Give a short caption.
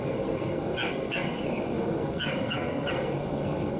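A bird calling over and over.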